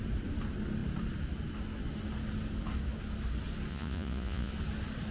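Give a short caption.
Rainy street ambience: a steady low rumble of road traffic with a held engine hum, over an even hiss of falling rain.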